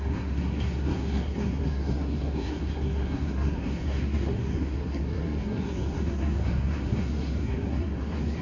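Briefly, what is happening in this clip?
Union Pacific covered hopper cars rolling steadily past, a continuous rumble of steel wheels on rail.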